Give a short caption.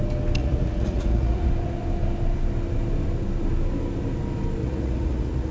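Berlin S-Bahn electric train heard from the driver's cab, rumbling over the rails as it slows into a station, with thin whining tones that slide down in pitch.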